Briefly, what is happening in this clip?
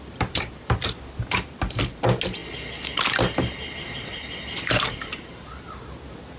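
Thick purple slime squeezed, kneaded and stretched by hand, giving dense runs of wet clicks and pops.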